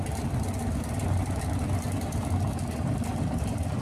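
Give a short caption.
A drag-race G-body Chevrolet Monte Carlo's engine revving hard, its pitch swinging up and down.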